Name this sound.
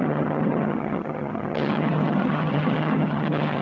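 rumble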